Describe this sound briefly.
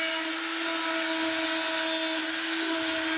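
Electric detail sander with a triangular pad running steadily while sanding inside OSB compartments: a constant motor hum over a sanding hiss.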